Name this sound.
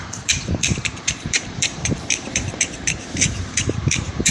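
taps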